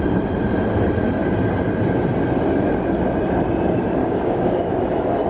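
Kawasaki PA-5 PATH subway train departing an underground station: a steady rumble of wheels on rail with a held high whine that slowly fades as it pulls away, and a brief hiss about two seconds in.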